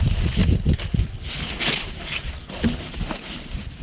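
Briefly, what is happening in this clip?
Rustling and scuffing of fabric as a camo seat cover is pulled and worked onto a truck's rear seat.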